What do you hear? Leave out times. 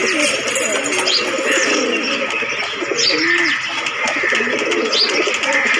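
Several domestic pigeons cooing at once, their low rolling coos repeating and overlapping without pause. A few brief higher chirps sound now and then.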